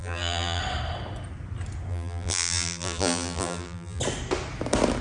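A soft scraping rustle, then one sharp click and several lighter clicks and taps: hand tools and small parts being handled while fitting the brake line to the e-bike frame.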